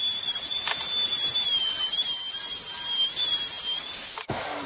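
Hand-held electric router with a bevel bit running at full speed and cutting a chamfer along the edge of a wooden board: a loud, high-pitched whine that wavers slightly in pitch as the bit bites into the wood. It stops abruptly near the end.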